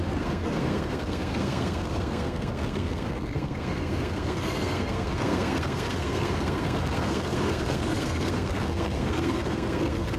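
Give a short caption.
Passenger train carriage rolling along the track, a steady loud clatter and rush of running noise.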